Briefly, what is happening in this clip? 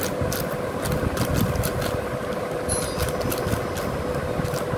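Plastic 6x6 speed cube turned rapidly by hand: irregular clicks and scraping as its layers snap round, over a steady hum.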